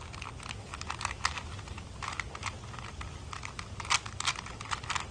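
A 3x3 Rubik's Cube being turned by hand, its plastic layers clicking and clacking in quick, irregular turns as a solving algorithm is performed.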